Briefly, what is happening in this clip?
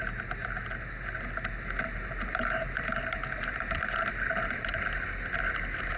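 A fire truck's engine running with a steady low hum, under rustling and many small knocks as a body-worn camera is jostled against clothing and gear.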